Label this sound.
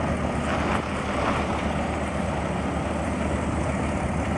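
ship engine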